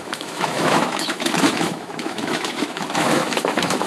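Plastic bags crinkling and rustling as they are handled, an irregular run of crackles.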